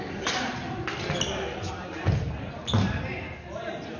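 Badminton rackets smacking shuttlecocks in several sharp hits, with heavy low thuds of players' feet landing on the wooden court floor, the loudest a little after two seconds and at three seconds. The sounds echo in a large sports hall, over voices chattering in the background.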